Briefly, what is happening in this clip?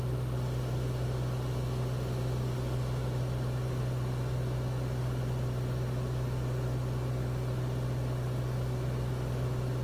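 Cessna P210N's turbocharged six-cylinder engine and propeller droning steadily at cruise power, 2500 rpm, heard inside the cockpit.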